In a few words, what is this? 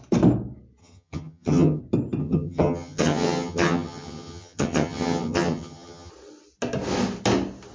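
box bellows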